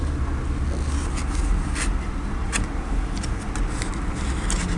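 Paper rustling and light clicks as fingers handle and turn the pages of a small storybook booklet, over a low rumble.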